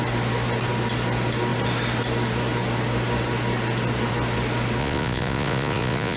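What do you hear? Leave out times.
Steady low electrical hum of room tone, with a few faint small clicks from hand-wrapping a wire-cored Foxy Brush onto a hook held in a fly-tying vise.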